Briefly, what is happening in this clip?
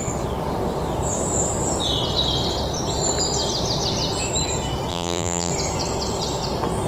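Birds chirping faintly in the background.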